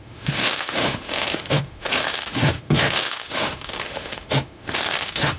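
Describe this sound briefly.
Microfoam slime packed with foam beads being squished and pressed by hands, giving dense crunchy crackling.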